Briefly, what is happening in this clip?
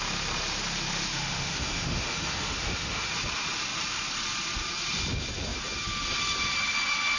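MD Explorer twin-turbine helicopter lifting off and flying off: a steady high turbine whine over the low beat of the main rotor.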